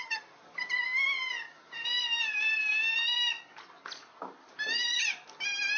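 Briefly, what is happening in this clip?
Farm animals bleating.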